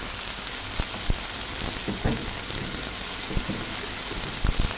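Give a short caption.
Vegetables (flat beans, potato, tomato and cauliflower, dusted with spice powder) sizzling in hot oil in an aluminium karahi, with frequent crackling pops.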